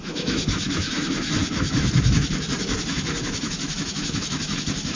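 A 400-grit sanding stick rubbed back and forth on a small plastic model-kit part, a soft, steady rasp of quick, even strokes, smoothing away an uneven raised area.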